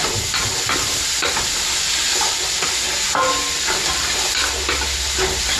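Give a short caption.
Sliced carrots and mushrooms sizzling steadily in hot oil as they are stir-fried in a stainless steel pot, with frequent irregular sharp clicks of a wooden utensil knocking against the pot.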